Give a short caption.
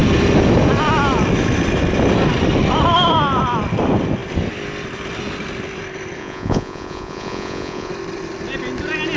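A motorcycle riding along with a steady engine drone under heavy wind buffeting on the microphone, and young riders' voices shouting and whooping on and off. There is a single sharp knock late on.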